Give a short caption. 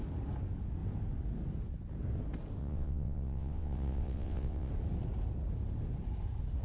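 Wind buffeting the microphone in a steady low rumble.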